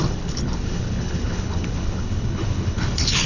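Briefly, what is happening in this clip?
Small metal spoons scraping and clinking against plates of chatpate as the food is scooped up, a few short sharp scrapes.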